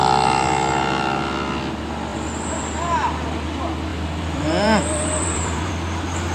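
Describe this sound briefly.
Diesel engine of a long cargo truck pulling hard up a steep hairpin, its note rising as it gathers speed.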